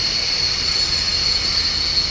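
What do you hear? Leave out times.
DB class 219 diesel locomotive running in a station, giving off a steady high-pitched whine over a low rumble.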